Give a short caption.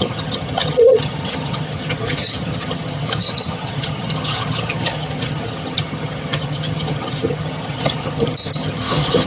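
Mukbang eating sounds.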